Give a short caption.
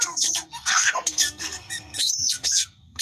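A toddler's squeaky shoes squeaking as the child steps about.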